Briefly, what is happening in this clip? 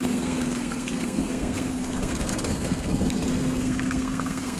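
An engine running with a steady low drone over background noise and scattered small clicks.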